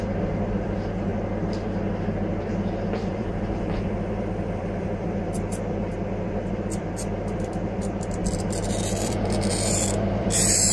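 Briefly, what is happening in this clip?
A glass cutter scoring tinted mirror glass.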